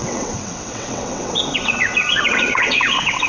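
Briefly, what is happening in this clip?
Beer poured from a bottle into a glass mug.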